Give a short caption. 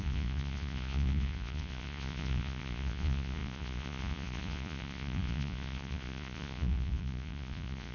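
Heavy rain drumming steadily on a pickup truck's camper shell, heard from inside, with thunder rumbling low.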